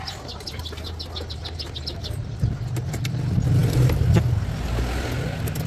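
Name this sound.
motor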